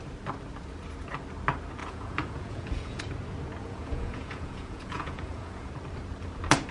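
Scattered light clicks and taps of a plastic pry tool and fingertips pressing wires into the plastic routing grooves of an open laptop chassis, with one sharper click about six and a half seconds in.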